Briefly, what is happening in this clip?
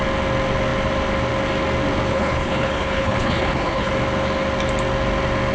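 Steady background hum and hiss with a constant mid-pitched tone running through it, and a few faint, short high clicks.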